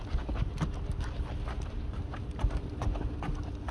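Irregular light clicks and scuffs, a few each second, over a low rumble: footsteps on the ground during a walk with dogs.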